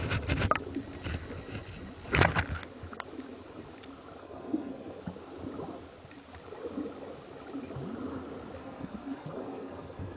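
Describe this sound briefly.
Muffled underwater sound picked up by a submerged camera: a steady rumble of water movement.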